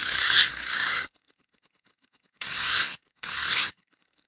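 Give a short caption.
Green pigeon (punai) calls from a bird-lure recording: six short bursts of warbling calls in three pairs, with brief silences between them.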